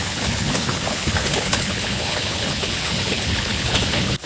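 A kadai full of nimki dough strips frying in hot oil: a steady crackling sizzle, dipping briefly near the end.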